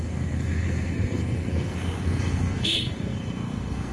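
Steady low rumble of road traffic, with one brief sharp high-pitched sound about three seconds in that stands out as the loudest moment.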